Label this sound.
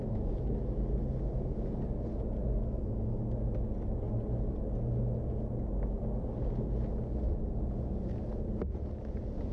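motorcycle engine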